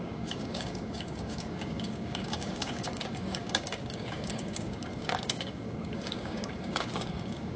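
Water trickling slowly from a plastic cup over a disc into a cup below. Scattered small clicks and taps of the cups and disc sit over a steady low hum.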